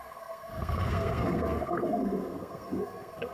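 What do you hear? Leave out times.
A diver's breathing through a scuba regulator, heard underwater.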